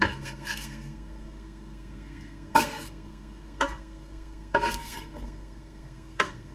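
Kitchen tongs clacking against a metal baking tray and a steel pot while lifting roasted aubergine slices: six or so sharp clacks a second or so apart, with light scraping between them, over a faint steady hum.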